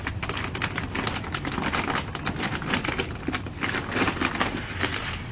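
Thin plastic bag crinkling and rustling as it is handled, with a dense run of small irregular clicks as bird seed is tipped out of it into a small ceramic bowl.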